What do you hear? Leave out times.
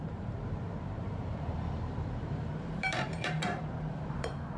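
Kitchen knife slicing chili peppers on a plastic cutting board: irregular sharp taps of the blade on the board, with a steady low hum underneath.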